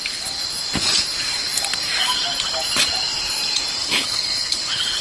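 Steady high-pitched chorus of night insects, crickets, with scattered sharp clicks and taps, the loudest about a second in and again near three seconds.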